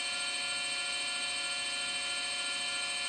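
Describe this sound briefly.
Deckel-Maho DMU 80 T machining center's spindle running at speed with a steady high whine.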